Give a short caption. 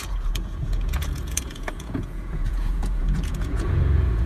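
Keys rattle and click in the ignition.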